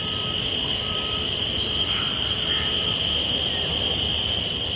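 A steady, high-pitched drone of insects, an unbroken chorus of several shrill tones, over a low rumble.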